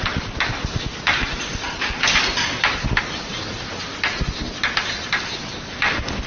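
Chalk tapping and stroking on a blackboard as equations are written: irregular short clicks and brief scrapes.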